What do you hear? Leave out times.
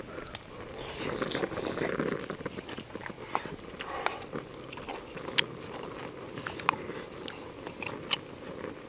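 Close-miked chewing of braised kimchi with pork belly, a steady low rustle with many short, sharp mouth clicks and bites scattered through it.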